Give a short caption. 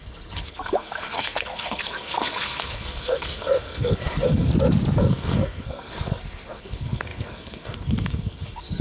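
Black Labrador retriever and her puppy panting and snuffling close to the microphone while moving through grass, with rustling and soft knocks.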